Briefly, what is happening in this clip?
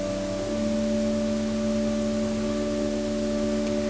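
A soft, held chord of pure, steady tones from a keyboard instrument.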